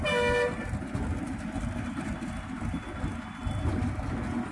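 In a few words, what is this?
vehicle horn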